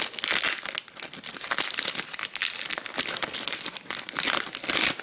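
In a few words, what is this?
foil packet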